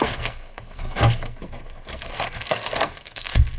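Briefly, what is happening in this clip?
A cardboard trading-card hobby box (2023 Panini Phoenix football) being torn open and its foil-wrapped packs pulled out and stacked.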